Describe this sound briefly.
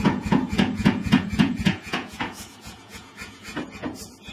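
Self-contained pneumatic power hammer pounding a hot block of 2-inch round steel stock in a rapid, steady run of blows.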